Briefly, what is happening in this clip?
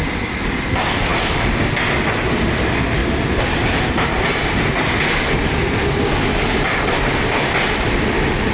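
R68 subway train pulling out of the station: the motors whine up in pitch as it starts.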